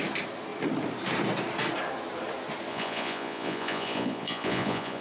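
Irregular knocks and clanks on a stainless steel sink and metal bowl as a live coconut crab is handled, its shell and legs striking the metal. One knock about four and a half seconds in rings briefly.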